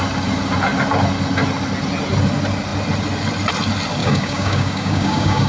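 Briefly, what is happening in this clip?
Diesel engines of crawler excavators running steadily as they dig stony soil, with a few sharp knocks of a bucket on rock.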